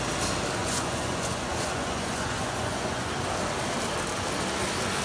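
Gas wok burner running at high flame under an empty wok: a steady, loud, low rumble.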